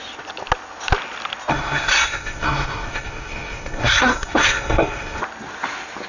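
Camp bed being assembled: its poles and frame knock and clink as they are handled and fitted together, a few scattered sharp knocks with a quick cluster of them about four seconds in, over a steady hiss.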